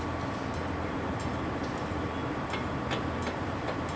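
Steady low hum of machinery at a concrete pumping station, with a few light, sharp metallic clicks as pipe couplings on the concrete pump line are handled.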